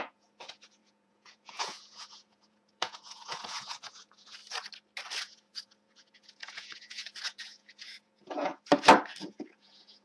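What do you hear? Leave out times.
A homemade wooden sanding block and sanding belt being handled on a tabletop: scattered knocks and clicks as the block is picked up and set down.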